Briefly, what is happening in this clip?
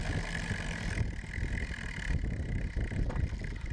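Wind buffeting the microphone of a handlebar-mounted camera on a moving road bike: a steady, gusty rush.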